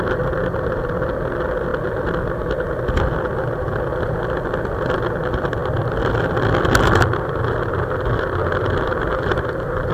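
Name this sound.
bicycle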